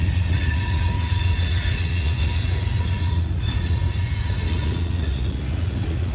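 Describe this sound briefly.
Freight cars rolling past.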